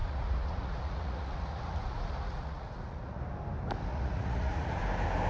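Street traffic on a wet road: a low, steady engine rumble, with the hiss of car tyres on the wet asphalt swelling louder near the end.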